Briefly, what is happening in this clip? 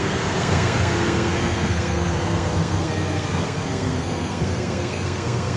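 Inside a moving LiAZ-5292 city bus: steady engine and road rumble, with a drivetrain tone that glides up and down in pitch as the bus changes speed.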